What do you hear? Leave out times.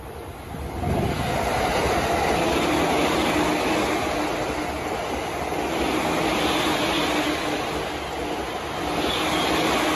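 A green-and-orange striped JR electric commuter train passing at speed. The wheels rumble on the rails with a steady hum.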